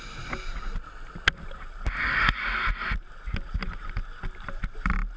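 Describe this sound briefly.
Underwater sound through a camera housing: a scuba diver's regulator breathing.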